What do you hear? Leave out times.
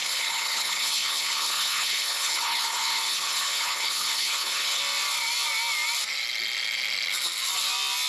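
Die grinder cutting through a sway bar end link's bolt, whose ball stud spins in its socket so the nut cannot be undone. A continuous grinding noise whose pitch shifts now and then.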